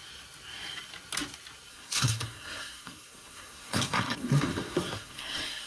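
Scattered sharp clicks and knocks of plastic and metal parts as a circuit board is worked loose from an old modem's chassis by hand. The loudest knock comes about two seconds in, with a quick run of clicks a little past halfway.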